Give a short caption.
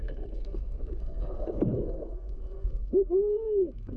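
Underwater sound heard through a submerged camera: a steady low rumble and water noise with scattered clicks.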